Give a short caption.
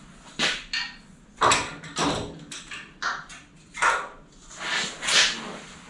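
Steering rack knocking and scraping against the steel truck frame as it is slid through the front crossmember and worked into place: a string of irregular clunks with short scrapes between them.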